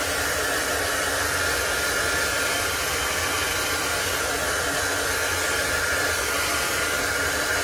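Small handheld craft heat tool blowing a steady rush of hot air, with a thin high whine from its fan, drying freshly applied chalk paste.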